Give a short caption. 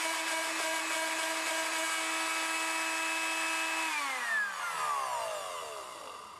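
Blender motor on its liquefy setting, blending kinetic sand.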